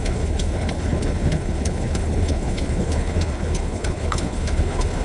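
Car turn-signal indicator clicking steadily at about three clicks a second, with one sharper tick about four seconds in, over the low hum of the engine heard from inside the cabin.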